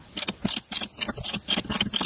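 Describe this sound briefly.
A run of sharp, uneven metallic clicks and clinks from a ratchet with a T50 Torx bit and a steel pipe slipped over its handle for leverage, as the freshly broken-free seat bolt is worked and the pipe is pulled off and set down.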